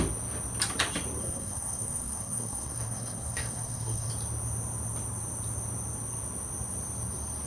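Steady high-pitched chirring of crickets, with a few light clicks in the first second or so from hands working the plastic clips and hardware of a football helmet.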